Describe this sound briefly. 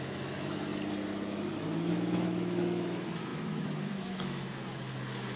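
Alpine-Renault A310's engine running at low revs, the pitch rising and falling as the car manoeuvres slowly, with people talking nearby.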